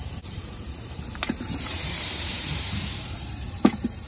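Burgers sizzling on a Weber portable gas grill: a high hiss that swells about one and a half seconds in and dies away after about a second and a half, with a light click before it and another near the end.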